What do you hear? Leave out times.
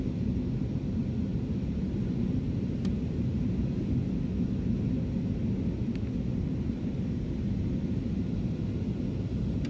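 Airliner cabin noise heard from a window seat beside the wing during the descent: a steady low rumble of engines and airflow.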